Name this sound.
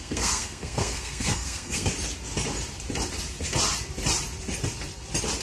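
freight train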